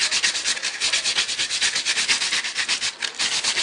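Sandpaper rubbed by hand back and forth over a cut metal plate in rapid, even strokes, about eight a second, giving a steady scratchy hiss.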